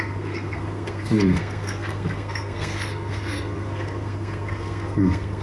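Mouth sounds of a man chewing a bite of fried prawn and onion, faint wet clicks, with two short hummed "mm" sounds, one about one and a half seconds in and one near the end.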